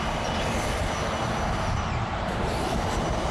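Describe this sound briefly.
Steady low rumble of outdoor city street ambience.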